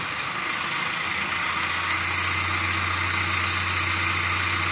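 A steady low engine hum, like a motor vehicle idling.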